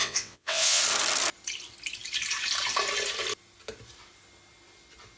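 Small clicks of a toothbrush cup being handled, then a bathroom tap running into a sink for just under a second. More handling noise follows and stops abruptly about three seconds in, leaving a few soft knocks.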